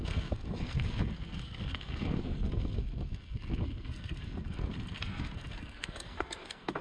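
Mountain bike riding fast down a dirt trail: wind buffeting the microphone over tyre rumble and frame rattle. In the last couple of seconds it eases off as the bike slows, leaving a run of sharp clicks and rattles.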